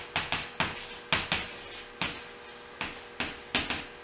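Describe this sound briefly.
Chalk writing on a chalkboard: a quick, irregular run of sharp taps and scratchy scrapes as the letters are stroked out.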